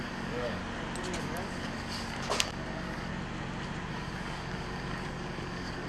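Fire engine's diesel engine idling with a steady low hum, and a single sharp click a little over two seconds in.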